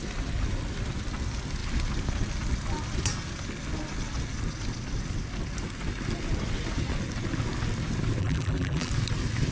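Wind rumbling on the microphone, with a sharp click about three seconds in and a fainter one near the end.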